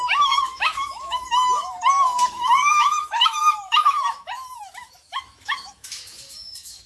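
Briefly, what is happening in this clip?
German Shepherd puppies whining and yelping together, many short high-pitched calls overlapping.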